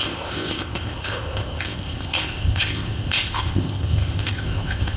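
A person chewing a bite of crispy masala-fried rohu fish, with small irregular crunching clicks a few times a second apart, over a faint steady low hum.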